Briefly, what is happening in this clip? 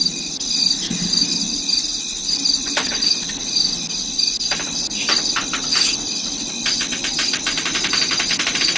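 Insects chirring outdoors at dusk in a steady high-pitched pulsing chorus, with scattered light clicks and knocks through it.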